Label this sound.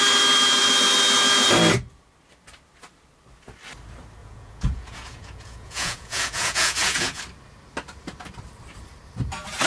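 power tool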